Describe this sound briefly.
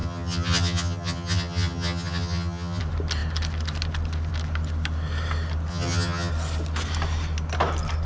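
Small clicks, rattles and scrapes of cable hardware being handled on an aerial strand, over a steady low hum.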